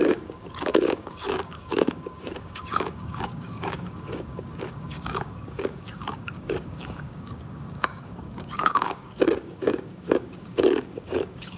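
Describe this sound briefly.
Hard clear ice on a wooden popsicle stick being bitten and crunched between the teeth, a rapid run of sharp crunches and chewing.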